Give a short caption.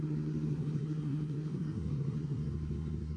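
Cummins ISX 525 hp diesel of a dump truck fully loaded with gravel, running steadily under load as heard from inside the cab.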